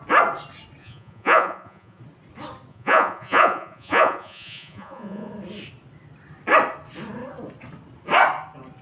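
Yorkshire terrier barking: about eight short, sharp barks in irregular bunches, with a longer gap just past the middle.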